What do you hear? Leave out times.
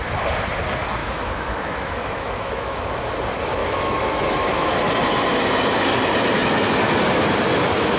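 Freight train of double-deck car-carrier wagons, hauled by a Series 1600 electric locomotive, passing at speed.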